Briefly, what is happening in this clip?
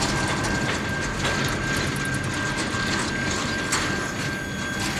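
Freight train wagons rolling past on the rails.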